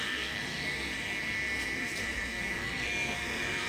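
Electric hair clippers running with a steady buzz as they trim around the ear, with two faint ticks about two seconds in.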